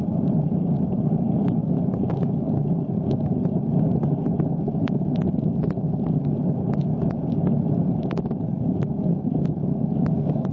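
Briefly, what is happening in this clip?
Steady rumble of a bicycle rolling on wet pavement, tyre and road noise carried through the camera mount, with scattered sharp ticks.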